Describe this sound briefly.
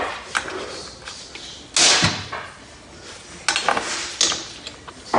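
Metal sockets and hand tools being picked up and set down on a steel workbench: a string of separate sharp clacks and clinks, each ringing briefly, spaced irregularly.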